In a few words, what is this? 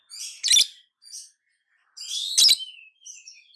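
lovebird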